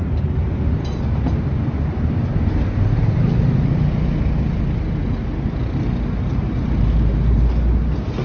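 Steady rumble of city road traffic, swelling now and then as heavier vehicles pass, with a couple of light clicks about a second in.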